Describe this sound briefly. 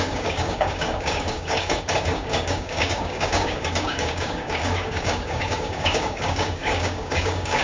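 Hand-cranked honey extractor spinning frames of honeycomb, its gears clattering steadily.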